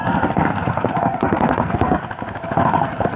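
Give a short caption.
Paintball markers firing rapid strings of shots, with shouting voices over them.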